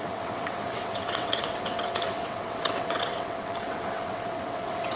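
Small plastic clicks and handling noises as a plastic draw capsule is pulled open and the paper slip inside handled, a handful of short clicks between about one and three and a half seconds in, over a faint steady hum.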